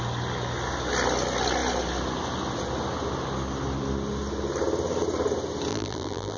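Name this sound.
vehicle engine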